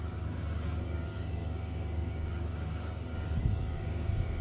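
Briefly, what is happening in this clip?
Cordless electric hair clipper buzzing steadily as it cuts hair, with a few brief thumps.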